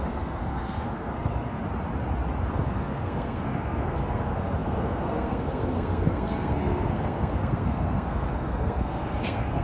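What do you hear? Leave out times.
Steady road traffic noise from cars moving along a busy multi-lane road.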